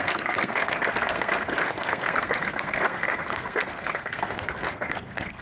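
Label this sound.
crowd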